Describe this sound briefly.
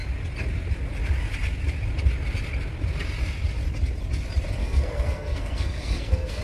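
Freight train of covered wagons rolling past.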